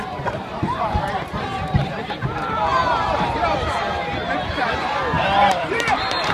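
Football spectators yelling and calling out over each other during a play, the shouting swelling from about two and a half seconds in, with a run of sharp claps near the end.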